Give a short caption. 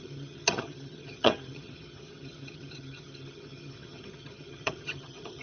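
Wrench and plastic air-conditioner blower parts being worked and handled: scattered sharp clicks and clanks.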